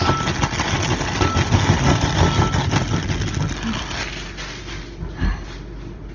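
Plastic instant-ramen packet crinkling and rustling as the noodle block is pulled out, loud and crackly for about five seconds, then much quieter with a couple of sharp clicks near the end.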